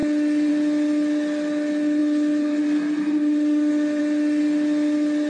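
St. John's IceCaps goal horn: one long horn blast held at a single steady pitch, signalling a goal.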